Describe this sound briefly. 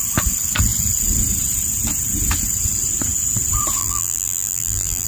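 Steady high-pitched insect drone.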